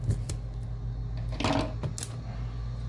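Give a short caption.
Hands handling a shrink-wrapped cardboard box: scattered clicks, taps and crinkles as the plastic wrap is worked off, over a steady low hum.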